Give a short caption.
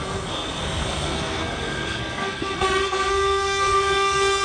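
Truck air horns blown in long held blasts, several tones together, almost without pause as a convoy of trucks drives past, with the trucks' diesel engines running underneath.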